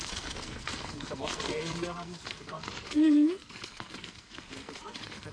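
People's voices: quiet, indistinct talk, then one short, loud vocal cry that rises in pitch at its end, about two-thirds of the way in.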